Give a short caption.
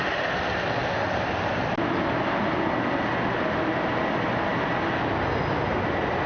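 Asahiyama Zoo train, a KiHa 183 series diesel multiple unit, running slowly past along the platform: diesel engines and steel wheels on the rails, steady and loud. Its wheels carry flat spots.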